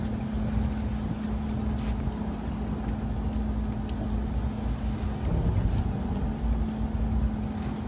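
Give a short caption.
A fishing boat's engine running steadily, a constant low hum over a rumble of wind and water.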